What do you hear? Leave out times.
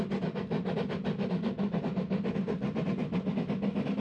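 Steam locomotive exhaust beats that get faster and louder as the engine works hard, with steam hiss above them.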